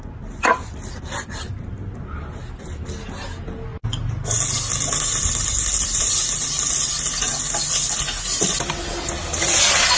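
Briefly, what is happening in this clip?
A knife cutting meat on a wooden board.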